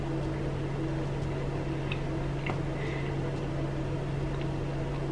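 A steady low hum, with a few faint crunches as a man chews a bite of toasted bread.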